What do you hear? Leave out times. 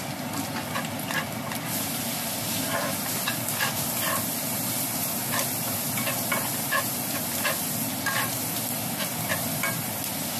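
Chopped Chinese sausage and dried shrimp sizzling in oil in a nonstick frying pan while a spatula stirs them, scraping and tapping against the pan again and again.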